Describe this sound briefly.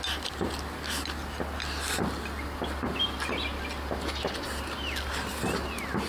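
Close-up eating sounds: chopsticks clicking against a porcelain rice bowl, with chewing of rice and chicken giblets.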